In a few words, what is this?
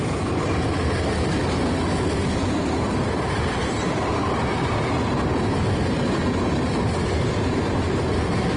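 freight train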